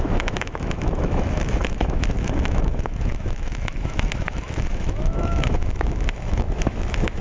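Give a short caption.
Fireworks barrage: many shells launching and bursting in quick succession, a dense stream of sharp cracks and pops over a steady low rumble.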